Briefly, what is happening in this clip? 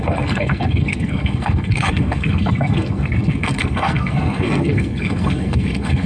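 Water trickling and splattering off a wet gill net as it is hauled by hand over the side of a fishing boat.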